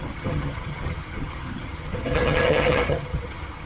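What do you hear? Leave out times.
Grated cheese frying in a frying pan with a faint, steady sizzle.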